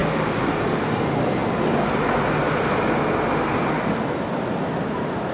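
Road traffic: a steady rush of passing vehicles, swelling about halfway through and easing off towards the end.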